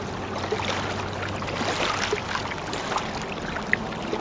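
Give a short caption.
River water lapping in small ripples: a soft, steady wash with small splashes and trickles scattered throughout.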